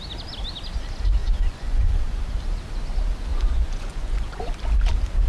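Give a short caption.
Wind gusting on the microphone as a low, uneven rumble while a kayak moves along a marshy creek.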